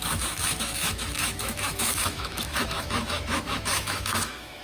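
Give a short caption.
Kitchen knife sawing back and forth through toasted sandwich bread on a wooden cutting board: a quick run of crisp, scratchy crunching strokes.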